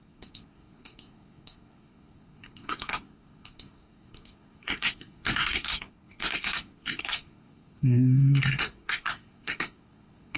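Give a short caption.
Computer keyboard typing: scattered single key clicks.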